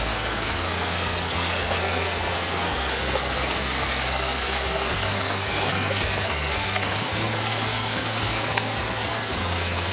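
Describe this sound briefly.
Steady rushing of stream water running over rocks into a waterfall pool.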